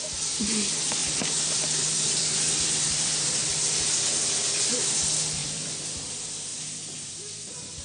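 Shower water running, a steady rushing hiss that comes in at once, holds, then slowly fades away over the last few seconds.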